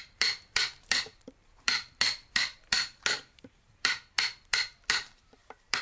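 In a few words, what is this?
chisel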